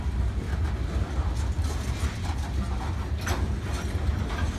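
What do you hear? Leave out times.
Freight train cars rolling past in reverse. There is a steady low rumble of steel wheels on rail.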